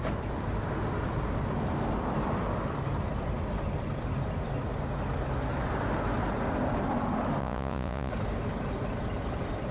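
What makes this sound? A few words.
truck engine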